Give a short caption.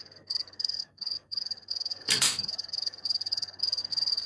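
Night-time chirping of crickets.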